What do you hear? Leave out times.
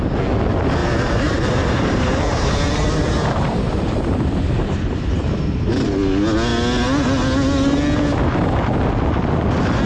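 1991 Yamaha WR250 two-stroke single-cylinder engine under race throttle, its pitch rising and falling continuously with throttle and gear changes.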